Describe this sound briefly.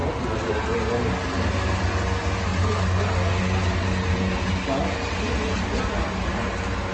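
HO scale model diesel locomotive pulling loaded coal hopper cars along the layout track.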